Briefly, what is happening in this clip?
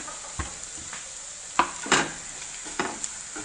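Spatula stirring and scraping grated coconut around a nonstick pan, with faint sizzling.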